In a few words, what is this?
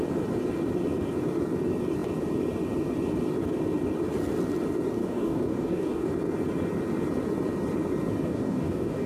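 furnace burner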